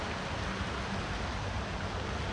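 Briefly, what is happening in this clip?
Steady rushing noise of wind on a phone's microphone outdoors, an even hiss with an unsteady low rumble underneath.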